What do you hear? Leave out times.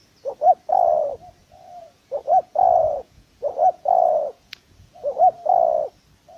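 Spotted dove cooing close by.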